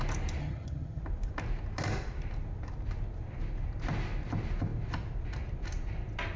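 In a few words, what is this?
screwdriver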